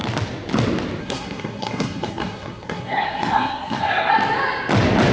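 Unarmed drill team's routine: sharp stomps and slaps ringing on a gym floor, several a second, with a long drawn-out shouted voice about three seconds in and a denser clatter of stomps near the end.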